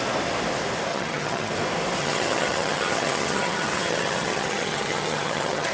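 Steady street noise with a low engine hum running under it.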